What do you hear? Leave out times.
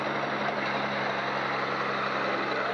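Farm-stock pulling tractor's diesel engine running at low speed as the tractor drives off after its pull, over a loud, even background noise.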